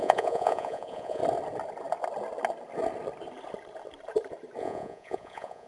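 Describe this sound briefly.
Muffled underwater sound of an underwater hockey game, heard through a camera submerged on the pool floor: water churning and gurgling, with scattered clicks and knocks from sticks and the puck.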